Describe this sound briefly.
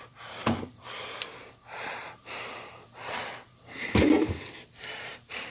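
Clothes being pushed by hand into a front-loading washing machine drum.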